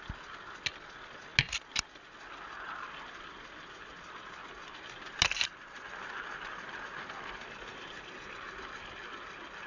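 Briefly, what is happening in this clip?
Miniature live-steam locomotive running along its track.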